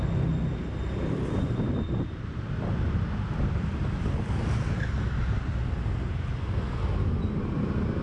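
Steady roadside traffic noise: a constant low rumble of passing vehicles.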